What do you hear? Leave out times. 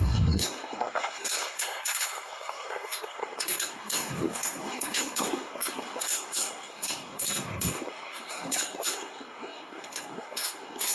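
Irregular sharp metal clicks and clinks of hand tools working on the steel base and indexing assembly of a band saw blade sharpener as it is tightened and adjusted.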